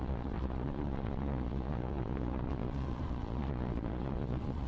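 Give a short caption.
Steady, loud wind noise on the microphone of a bicycle moving at race speed, with a few faint clicks.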